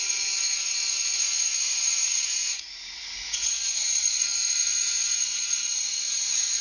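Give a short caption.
Dremel rotary tool grinding through a safe combination dial's spindle to cut it to length, a steady high-pitched whine.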